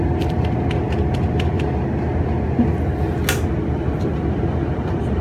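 Small puppies tussling: a few light clicks and one sharper click about three and a half seconds in, over a steady background hum.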